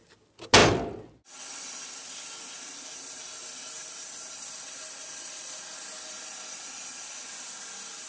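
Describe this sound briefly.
Heavy elm slabs knocking against the mill and trailer as they are handled.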